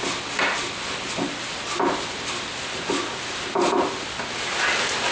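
Hand screwdriver driving a wood screw through a metal hinge into fiberglass-reinforced epoxy filling in particle board: a few faint creaks and clicks, a second or more apart, as the screw tightens and bites firmly.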